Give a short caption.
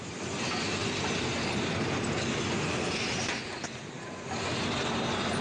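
Aluminium ingot casting line machinery running loudly with a continuous metallic clatter and a faint squeal. The noise repeats in a regular cycle.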